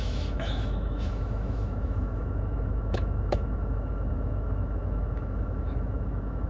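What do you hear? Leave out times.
Steady low hum in a truck cab.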